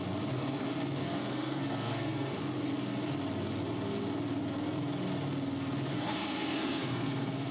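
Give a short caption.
Harsh amplified noise from calculators being pushed into spinning electric fans: a loud, steady, dense rumble and rattle.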